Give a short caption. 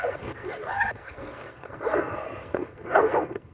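Zipper on a drone backpack being pulled open in about four short rasping strokes.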